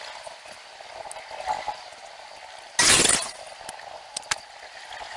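A pneumatic brad nailer fires once about two and a half seconds in: a sharp crack with a short rush of exhaust air as it pins wooden trim. A few light clicks and taps of handling the wood come later.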